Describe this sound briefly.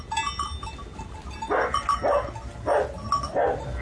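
A flock of sheep bleating again and again, with small bells tinkling among them.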